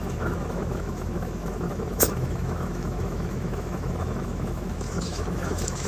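Two rabbits chewing hay and green stalks close to the microphone: soft crunching and rustling over a steady low hum, with one sharp click about two seconds in.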